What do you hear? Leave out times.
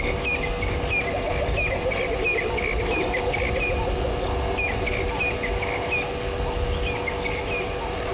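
Bush ambience at a waterhole: crickets chirping in a fast, even pulse over a steady low hum.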